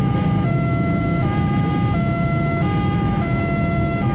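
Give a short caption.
Railway level-crossing warning siren sounding continuously, a two-tone call alternating evenly between a higher and a lower pitch over a steady whistle-like tone. Underneath runs the low rumble of a train shunting past.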